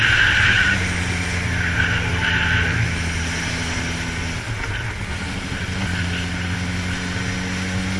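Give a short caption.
Motor vehicle engine running under way.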